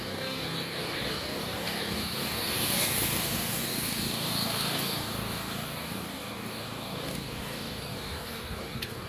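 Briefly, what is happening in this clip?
Street traffic: several motor vehicles pass one after another, each engine sound swelling and fading as it goes by.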